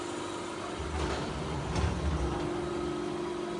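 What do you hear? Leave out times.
Hydraulic press brake's electric motor and hydraulic pump running with a steady hum.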